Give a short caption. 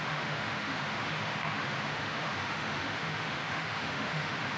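Steady rushing of flowing river water.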